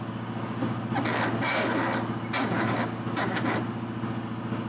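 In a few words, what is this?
machine hum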